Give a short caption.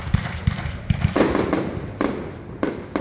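Jorge CB17 Dragon compound firework cake firing: rapid, irregular volleys of sharp shots launching and bursting, with a couple of brief lulls between volleys.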